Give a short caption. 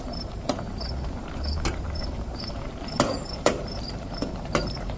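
Crickets chirping in a quick, regular pulsing rhythm over a steady high whine, with a ladle clicking and scraping now and then against the aluminium pot as the curry is stirred.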